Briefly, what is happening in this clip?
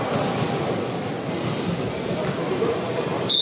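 Crowd murmur and scattered voices in a futsal hall during a stoppage.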